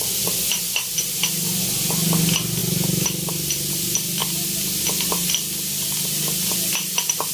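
Diced pork belly sizzling in oil in a wok, with scattered sharp clicks and pops coming in irregular clusters.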